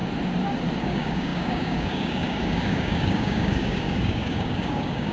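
Steady city street noise with road traffic, an even rumble with no distinct events.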